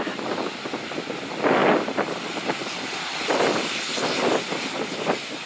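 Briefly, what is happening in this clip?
ATR 42 twin turboprop engines running as the aircraft taxis, heard as a rough, uneven rushing with many irregular surges.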